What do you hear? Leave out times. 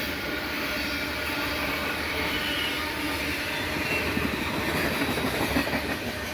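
Loaded three-bay covered hopper cars of a potash freight train rolling past at speed.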